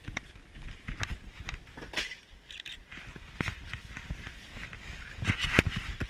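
Footsteps and irregular knocks and clatter of boots and gear as people climb down through a hatch and move about below deck on a ship, with a louder run of knocks about five and a half seconds in.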